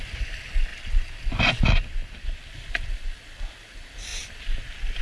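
Hiker's footsteps on snowy ground beside a flowing creek: two heavy steps about one and a half seconds in and a lighter one at three seconds, over the steady rush of the creek's water.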